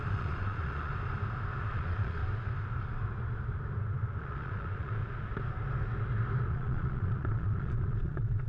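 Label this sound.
wind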